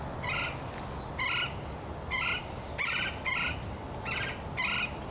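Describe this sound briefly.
Wild birds calling.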